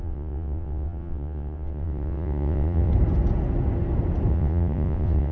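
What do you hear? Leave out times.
Car driving on the interstate: steady road and tyre rumble.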